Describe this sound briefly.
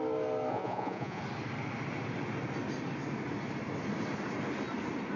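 Freight locomotive's air horn.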